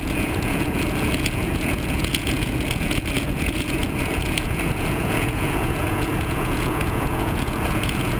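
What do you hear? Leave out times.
Steady rushing wind noise and tyre hum from a road bike riding at speed, picked up by a handlebar-mounted camera.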